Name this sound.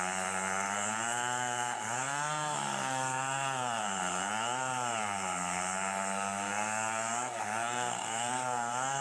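chainsaw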